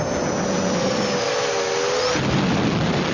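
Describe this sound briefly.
FPV drone's electric motors and propellers, heard from its own onboard camera: a loud, steady whirring whine whose pitch glides up and down with the throttle.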